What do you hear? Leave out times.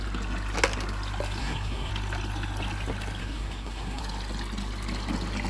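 Koi pond water running and trickling steadily, with a constant low hum underneath.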